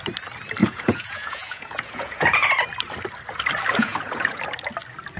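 Bottlenose dolphins splashing as they swim fast and leap from a pool, with a few short thuds as they hit the water. There are also bursts of high squeaky calls.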